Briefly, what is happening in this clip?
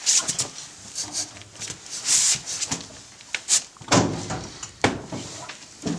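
Someone scrambling into the drum of a front-loading washing machine: irregular knocks, bumps and rustling scuffles.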